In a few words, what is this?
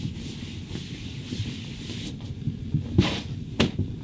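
fabric rubbing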